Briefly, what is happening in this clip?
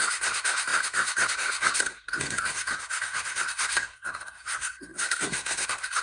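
Sandpaper rubbed by hand on a small rusty steel part of a bike horn, a fast back-and-forth scratching with short pauses, removing the rust.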